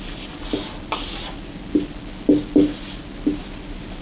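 Marker drawing on a whiteboard: a run of about six short, faint taps and strokes as the pen touches down and draws lines, with a brief squeak about a second in.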